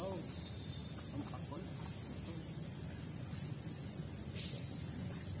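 Insects droning in a steady, unbroken high-pitched chorus, with a faint voice briefly at the start.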